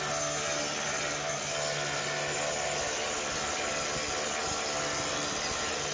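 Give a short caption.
Pneumatic needle scaler hammering against a steel truck frame rail, a steady loud rattling buzz as it knocks rust scale off the steel.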